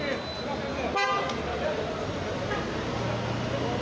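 A vehicle horn gives one short toot about a second in, over street traffic and the chatter of a crowd.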